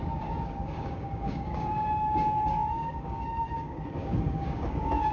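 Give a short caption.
Narrow-gauge park train coaches rolling along the track: a low rumble from the wheels under a sustained high squeal of wheel flanges on the rails, wavering between two pitches, with fainter higher squeals now and then.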